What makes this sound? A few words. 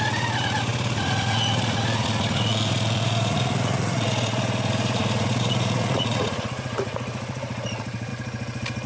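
ATV engine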